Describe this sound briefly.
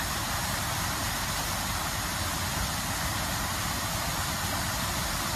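Water jets of an illuminated decorative fountain splashing down into the basin: a continuous, even hiss of falling water.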